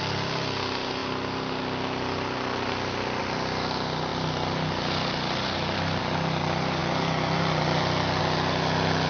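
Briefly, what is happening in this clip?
A modified pulling tractor's engine runs hard under full load.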